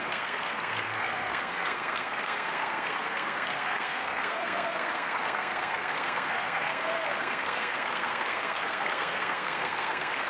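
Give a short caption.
A large theatre audience applauding steadily and at length, with scattered voices calling out from the crowd.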